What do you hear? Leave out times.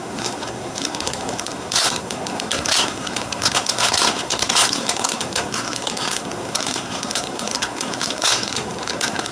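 A 5x5x5 V-Cube puzzle being turned by hand, its plastic layers clicking and clacking at an irregular pace as they rotate, with short runs of quick turns between pauses.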